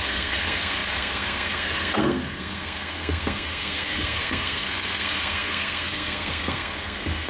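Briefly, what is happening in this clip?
Butter sizzling as it melts in a hot frying pan, with a wooden spatula pushing it around and knocking against the pan.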